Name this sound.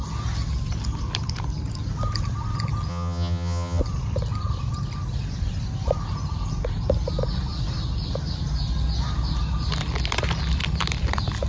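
animal calls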